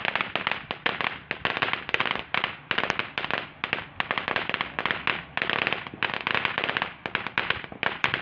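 Ground fountain firework crackling: a dense stream of rapid snapping pops that comes in waves and starts suddenly.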